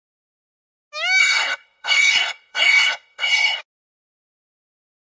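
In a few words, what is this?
camel, peacock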